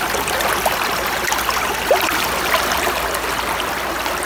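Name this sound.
stream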